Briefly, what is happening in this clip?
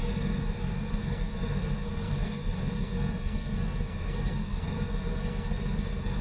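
Car engine idling steadily, loud and deep, with no revving.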